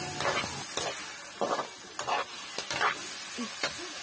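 Metal spatula scraping and knocking against a frying pan as raw chicken pieces are stirred in oil, in irregular strokes, over a faint steady sizzle.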